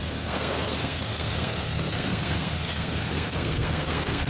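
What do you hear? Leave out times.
Rustling of armfuls of cut sedge and grass being handled and laid.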